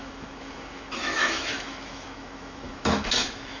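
A metal muffin tin scraping as it is drawn out of an electric oven, followed by two sharp knocks about three seconds in as the oven door is shut.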